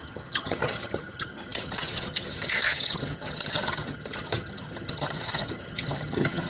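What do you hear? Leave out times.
Crisp pani puri shells crunching during chewing, picked up close by a lapel microphone, mixed with fingers scraping mashed potato and onion filling around a steel bowl.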